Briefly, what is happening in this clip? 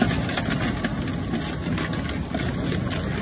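Twin-shaft shredder's toothed steel rotors grinding and crushing metal parts.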